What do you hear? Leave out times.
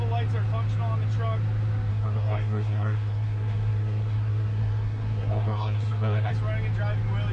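1954 Willys pickup driving, heard from inside the cab.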